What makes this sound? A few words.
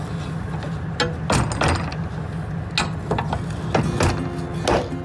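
knock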